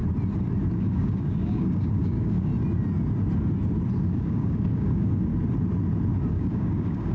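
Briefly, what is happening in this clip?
Steady low rush of engine and airflow noise inside the cabin of a Boeing 737-800 airliner descending on its approach to land.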